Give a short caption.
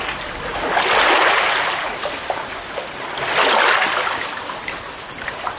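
Coloured pencil shading on paper.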